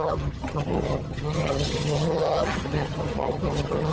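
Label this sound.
geese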